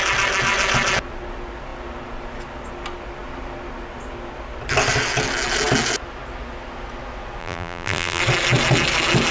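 Cordless drill-driver running in three short bursts, the last the longest, driving the small mounting screws of a NAS's cooling fan.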